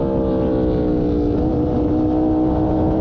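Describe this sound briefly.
Aprilia sport motorcycle engine heard onboard at track speed.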